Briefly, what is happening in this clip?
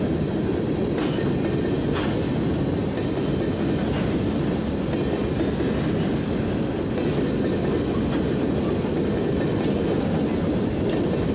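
Covered hopper cars of a freight train rolling past at speed: a loud, steady rumble with occasional clicks and knocks from the wheels and couplers.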